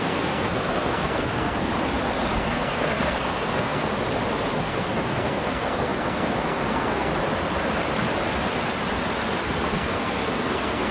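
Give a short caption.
Clear, shallow rocky river rushing over boulders and small rapids: a steady, unbroken water rush.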